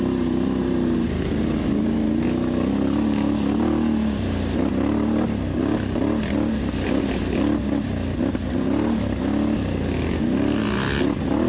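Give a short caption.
Off-road vehicle engine running under constantly changing throttle.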